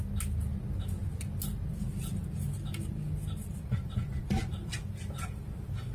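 Fresh corn husks and silk being peeled off ears of corn by hand: dry crackling and tearing, with one sharp knock a little past halfway through.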